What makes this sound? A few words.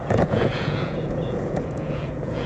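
skateboard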